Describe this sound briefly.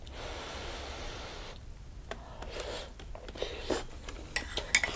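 Close-miked eating sounds: breathy mouth noises as a hot dumpling from the soup is taken off a wooden spoon and chewed.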